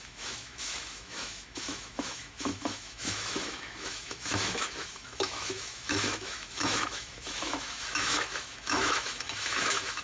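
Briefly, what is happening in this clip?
Hands kneading and squishing a crumbly, airy textured slime, making a dense run of crackling, popping snaps.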